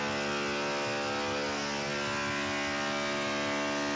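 One loud, steady, buzzing tone blasted through a huge DJ sound-box rig of horn loudspeakers and bass bins, starting abruptly and holding one pitch throughout.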